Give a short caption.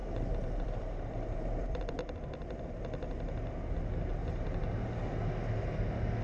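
Wind rushing over the microphone and tyre and road noise from a moving bicycle, a steady noisy rumble.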